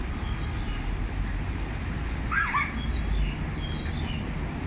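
Steady low rumble of wind and distant traffic, with faint scattered bird chirps and one short, high-pitched yap from a small dog about two and a half seconds in.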